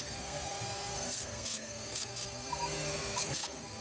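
STYLECNC STM1325-R1 CNC router spindle running at a steady whine while its ball-nose bit cuts through EVA foam, with short bursts of hiss scattered through it.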